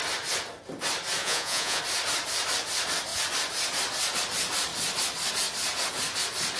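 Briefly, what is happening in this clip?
Long sanding block with 80-grit paper rubbed by hand over a primed steel quarter panel in quick, even back-and-forth strokes.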